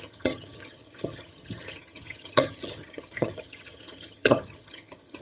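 Spatula stirring penne in thick tomato sauce in a steel pot: irregular scrapes and knocks against the pot, about six in all, over a faint sizzle of the hot sauce.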